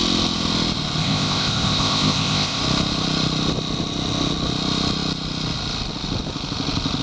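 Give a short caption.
Honda CRF250X enduro bike's single-cylinder four-stroke engine running on the move, its note rising and falling with throttle and gear changes.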